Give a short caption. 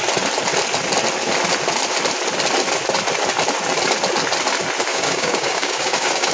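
Steady rain falling, an even hiss packed with fine pattering drop ticks.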